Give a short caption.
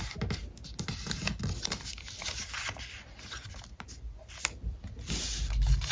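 Origami paper being folded and creased by hand: irregular rustling and scraping of the paper against the tabletop.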